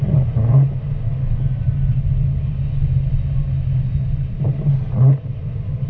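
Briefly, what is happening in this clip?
Steady low drone of a car's engine and tyres on a wet road, heard inside the cabin.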